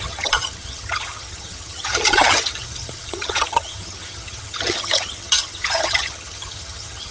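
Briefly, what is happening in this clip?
Water splashing and sloshing in uneven bursts as a person wades through a shallow rocky stream.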